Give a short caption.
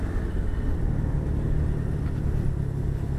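Motor scooter's engine running at a steady low hum while riding at about 35 km/h, under wind and road noise on the rider's microphone.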